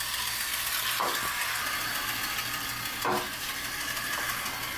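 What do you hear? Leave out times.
Wind-up clockwork toy boat running in bathwater.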